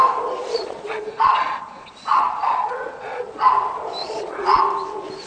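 A dog giving a run of about six short, whining bark-like calls, roughly one a second.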